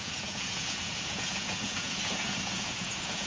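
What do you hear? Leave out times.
Express passenger train at full speed, its coaches running past close by.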